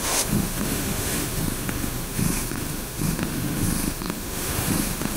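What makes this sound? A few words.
cat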